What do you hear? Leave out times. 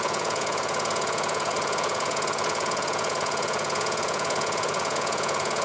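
Film projector mechanism running steadily.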